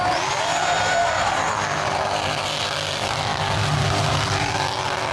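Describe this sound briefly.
Supercharged, alcohol-fuelled engine of an HK Holden Monaro GTS held at high revs during a burnout, the revs dipping and climbing back several times, with the rear tyres squealing throughout.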